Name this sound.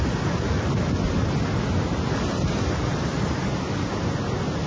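ocean waves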